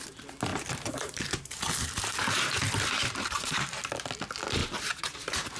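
Clear cellophane shrink wrap crinkling and tearing as it is stripped off a trading-card hobby box and crumpled, a dense irregular crackling that is busiest in the middle.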